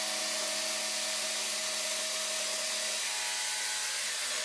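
Electric jigsaw cutting a slot through a methacrylate (acrylic) sheet: steady motor hum under the rasping hiss of the reciprocating blade, easing off near the end.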